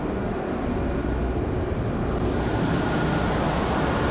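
Tanker engine-room machinery: a steady, dense low rumble with faint steady whining tones above it.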